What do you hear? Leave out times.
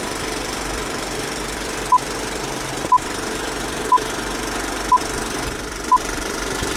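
Film countdown leader.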